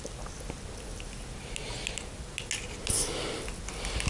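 Handling noise close to the microphone: a handful of sharp small clicks around the middle, followed by a short rustle.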